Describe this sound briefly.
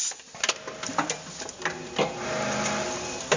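Automated armature core assembly machine cycling: its pneumatic cylinders and slides clack and knock irregularly, with short bursts of air hiss.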